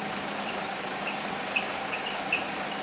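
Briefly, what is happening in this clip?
Aerial ladder fire truck's engine idling steadily.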